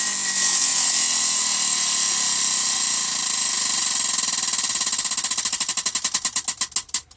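Prize wheel spinning, its pegs flicking past the pointer in a fast run of clicks that gradually slows and spaces out until the wheel stops near the end.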